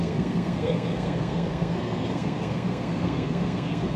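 Steady hum and rumble inside a vintage MR-63 Montreal metro car.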